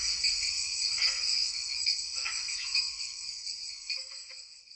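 Crickets chirping in a steady, rapid pulsing, with a few faint lower calls among them. The chirping fades away to silence over about five seconds.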